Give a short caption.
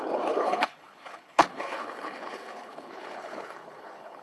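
Skateboard wheels rolling on pavement, with sharp pops and board clacks from tricks and landings, several times.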